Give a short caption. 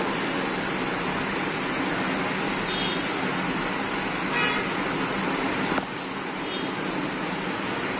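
Steady rushing background noise with no break.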